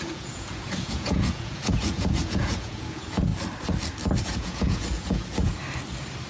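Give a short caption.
Small serrated pumpkin-carving saw sawing through a pumpkin's rind in short, irregular strokes, with dull knocks as the pumpkin bumps against the wooden board beneath it.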